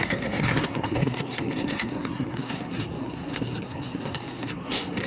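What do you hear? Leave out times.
Foil lid being peeled off a plastic dessert cup.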